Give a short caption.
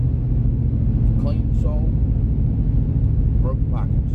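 Steady low rumble of a vehicle engine running, heard from inside the cabin, with brief snatches of a voice a few times.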